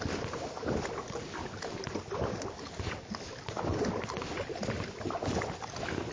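Kayak paddling: the paddle blades dipping and pulling through the water in irregular splashes, with drips off the blades and water washing along the hull.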